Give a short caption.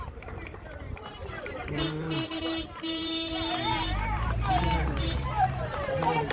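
Crowd of spectators shouting and cheering a runner toward the finish line, many voices overlapping.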